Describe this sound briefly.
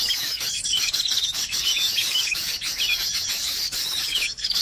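Dense, unbroken chorus of agitated sooty-headed bulbul calls mixed with the chirps and twitters of small birds, many voices overlapping, with short whistled notes now and then: a bird-lure recording meant to draw wild birds in.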